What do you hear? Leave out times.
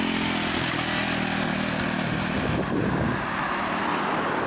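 Husqvarna Vitpilen 401's single-cylinder engine in a drive-by.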